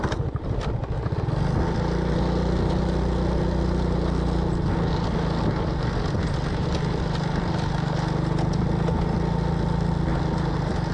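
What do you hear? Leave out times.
Small engine running steadily for the whole stretch, its hum swelling and easing at times.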